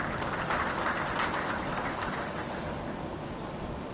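Light applause from an audience, thinning out after about two seconds, over a steady low background rumble.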